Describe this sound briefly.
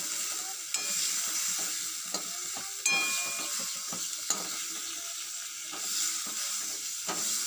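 Cauliflower-leaf paste frying and sizzling in oil in a metal kadai, being fried down until dry, while a metal spatula stirs and scrapes it, with scattered clicks of the spatula against the pan over a steady hiss.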